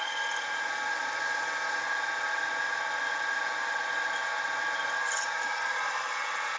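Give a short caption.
Sieg SX2P mini mill's spindle motor running with a steady whine while a 3.9 mm twist drill bores a tapping hole into the cast pedestal.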